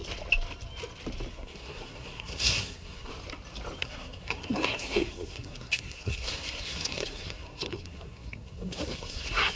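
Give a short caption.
Water lapping and sloshing against the hull of a small fiberglass boat.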